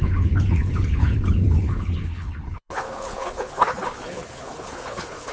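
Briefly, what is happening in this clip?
A flock of chickens clucking and calling.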